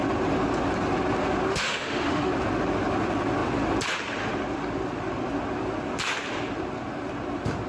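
Three sharp whip cracks about two seconds apart, then a fainter snap near the end, over the steady drone of the electric blower fans that keep inflatable tube men upright.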